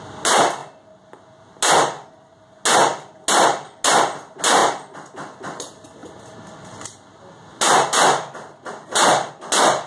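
Smith & Wesson M&P VTAC pistol in .40 S&W firing about ten shots, each echoing off the walls of an indoor range. There are two single shots, then a steady string of four, a pause of about three seconds, then two quick pairs.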